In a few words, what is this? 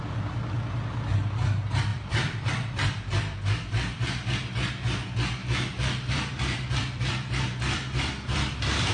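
diesel engine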